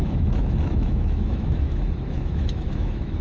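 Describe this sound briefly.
Car driving on a narrow road, heard from inside the cabin: a steady low rumble of engine and tyres, with a few light knocks scattered through.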